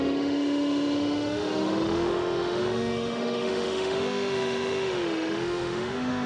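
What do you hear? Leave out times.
Small-block V8 engine of a modified pulling tractor running hard under load as it drags a weight-transfer sled.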